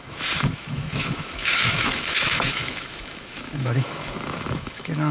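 Dry forest litter and brush crunching and rustling as a hiker pushes through undergrowth, in uneven bursts, the loudest about one and a half to two and a half seconds in with a sharp click.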